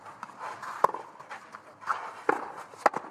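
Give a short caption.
Tennis rally on a clay court.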